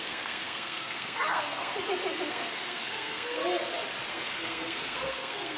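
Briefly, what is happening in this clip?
Steady hissing background noise with scattered, indistinct voices of people talking.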